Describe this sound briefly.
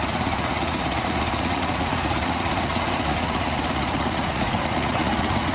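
Diesel engine of a tractor-bulldozer running steadily with a fast, even clatter as the machine drives.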